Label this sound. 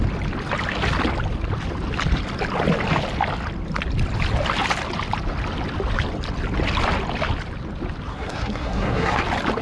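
kayak paddle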